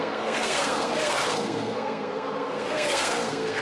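NASCAR Truck Series race trucks' V8 engines at full throttle passing the grandstand, in two waves. The engine pitch drops as the trucks go by.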